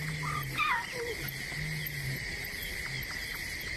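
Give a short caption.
A lone lion cub calling for its pride.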